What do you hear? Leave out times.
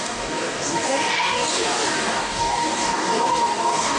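Chatter of a crowd of onlookers on a railway platform, several voices at once.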